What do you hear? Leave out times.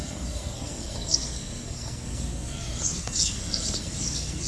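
Outdoor ambience of small birds chirping in many short, high calls, over a low rumble.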